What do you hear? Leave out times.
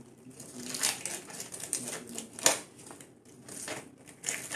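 Dry, papery onion skin crackling and rustling in irregular bursts as it is peeled and scraped off the bulb with a kitchen knife.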